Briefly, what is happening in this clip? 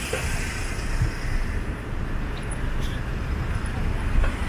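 City street ambience.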